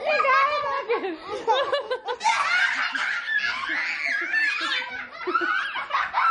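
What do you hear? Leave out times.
Several young children laughing and chattering.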